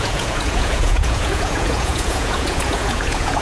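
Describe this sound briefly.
Shallow stream running over rocks, a steady rush of water, with a few faint clicks and brief low bumps.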